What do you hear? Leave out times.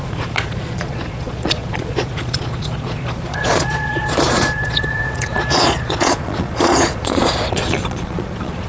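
A person eating lamb rice noodles in broth: several loud slurps as mouthfuls of noodles are sucked in, with quieter chewing between.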